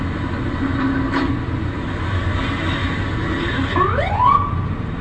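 Steady rumble and hiss of outdoor news-footage sound played back through a computer speaker, with a faint click about a second in and a short rising whoop near the end.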